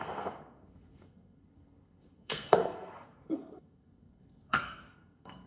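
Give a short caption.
Kitchen clatter as leftover curry is reheated: a string of sharp knocks and clinks from a pot, a glass food container and a spoon being handled on a stone worktop and induction hob.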